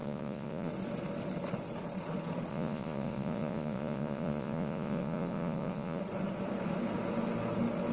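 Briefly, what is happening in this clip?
Road traffic.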